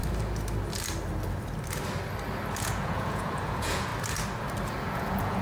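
Plastic 3x3 Rubik's-style cube being turned by hand: light clicks and clacks of its layers turning, with a few sharper clacks spaced a second or so apart, over a faint low hum.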